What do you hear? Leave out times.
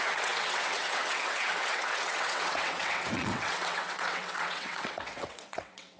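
Audience applauding.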